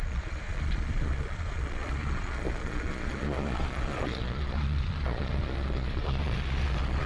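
Wind buffeting the microphone while riding a bicycle along a paved road, a steady low rumble with tyre noise and a few light rattles. The sound drops out for a moment at the very start.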